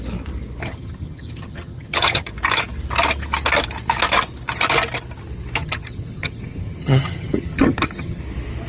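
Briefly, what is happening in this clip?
Clicks, knocks and light clattering from a roof-rack crossbar and its plastic-and-metal feet being handled and set into place on a car's roof and door frame. The sounds come in irregular clusters over a low steady rumble.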